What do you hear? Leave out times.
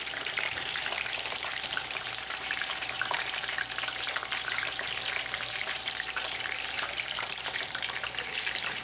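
Corn tortilla pieces deep-frying in hot oil in a skillet: a steady crackling sizzle as the oil bubbles around them while they crisp into chips.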